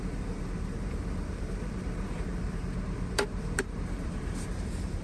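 Steady low rumble of a combine's engine running, with two sharp knocks about half a second apart a little past the middle.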